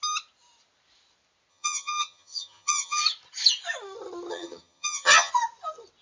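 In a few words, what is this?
dog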